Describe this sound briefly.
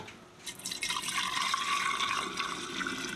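Beef meat stock poured from a stainless steel stockpot through a funnel into a glass mason jar, in two long pours with a short break between them.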